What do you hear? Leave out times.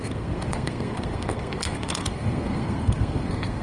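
Fingernails picking and scratching at the edge of an acrylic keychain blank to lift its protective backing.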